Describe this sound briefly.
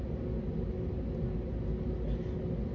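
Cabin noise inside a Spirit Airlines Airbus A320-family jet on the ground: a steady deep rumble with a steady hum over it, engines running at idle as the aircraft moves before takeoff.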